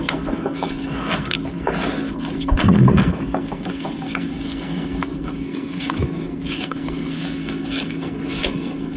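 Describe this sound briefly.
Number 9 hand gouge cutting and paring wood: many short, irregular scrapes and clicks as it takes off chips, over a steady low hum.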